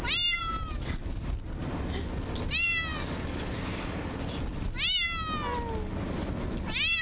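Bengal cat meowing in distress from a pet carrier: four cries about two seconds apart, each falling in pitch, over the steady low rumble of the car.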